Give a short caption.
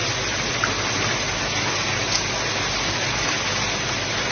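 Steady rush of running water from koi holding tanks.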